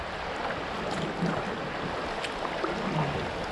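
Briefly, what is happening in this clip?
River water rushing steadily around a plastic folding kayak running small rapids, with occasional short splashes from paddle strokes.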